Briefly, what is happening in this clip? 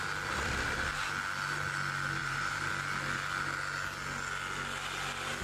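Chainsaw running at high revs, cutting through branches, with a steady high whine over the engine hum.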